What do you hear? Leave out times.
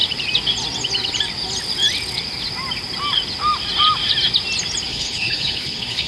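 Bush ambience: a steady high-pitched insect drone with many small birds chirping and twittering over it.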